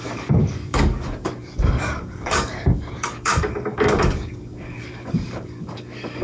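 A run of irregular thumps and knocks, about two a second: a small rubber ball bouncing and striking an over-the-door mini basketball hoop and the door it hangs on, with footsteps.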